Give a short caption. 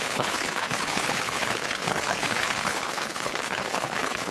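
A long string of firecrackers going off in one continuous, dense crackle.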